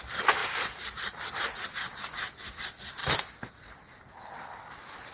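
Rhythmic scraping strokes, about three a second, ending about three seconds in with a louder stroke.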